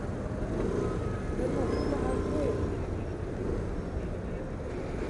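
Steady low rumble of a Suzuki scooter riding slowly in traffic, its engine mixed with wind on the microphone, with faint voices about one and a half to two and a half seconds in.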